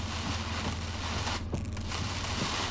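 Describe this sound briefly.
Heavy rain drumming on the windshield and roof of a moving vehicle, heard from inside the cab, a loud steady wash over the vehicle's low engine and road hum.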